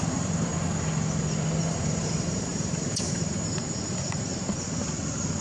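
Steady outdoor ambience with a continuous high insect buzz, and a single sharp click about three seconds in, followed by a couple of faint ticks.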